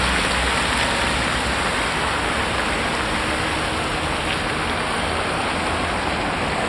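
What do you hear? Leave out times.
Road traffic.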